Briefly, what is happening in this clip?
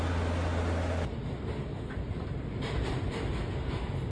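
Steady cabin noise of an aircraft cockpit in flight: a loud, even drone with a strong low hum.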